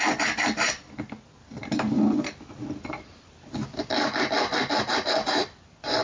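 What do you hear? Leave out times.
A small hand file rasps on the edges of a die-cast zinc-alloy toy truck chassis in runs of quick back-and-forth strokes, broken by short pauses.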